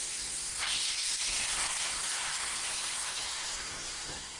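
Compressed air hissing out of a pipe-lining packer (inflatable bladder) as it is deflated through its air line once the resin liner has cured. A steady, strong hiss that grows louder about a second in and then slowly eases.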